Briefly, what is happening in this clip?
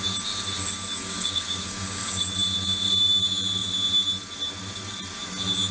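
Ultrasonic tank with water circulating through it, running steadily.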